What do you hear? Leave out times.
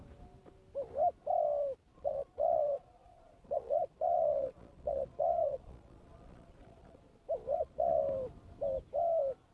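Spotted dove cooing.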